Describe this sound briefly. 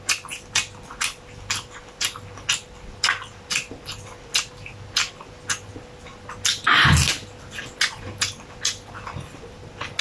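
Close mouth sounds of someone eating spicy cooked crab.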